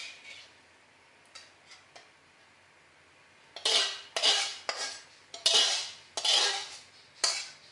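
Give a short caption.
Dishes and metal utensils clattering and scraping in several short bursts.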